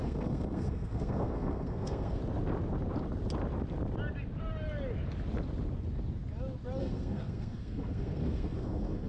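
Steady wind noise on the microphone over the low rumble of a bass boat running on the lake, with water noise. Short pitched calls or distant voices come through briefly in the middle.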